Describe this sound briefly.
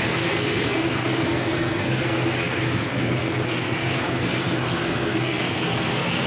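Airplane engines running steadily on the ground: a loud, even drone with several held low tones and a broad rushing hiss.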